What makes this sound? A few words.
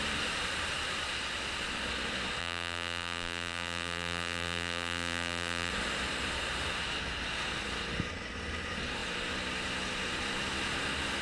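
vehicle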